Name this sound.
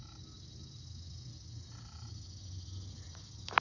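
insects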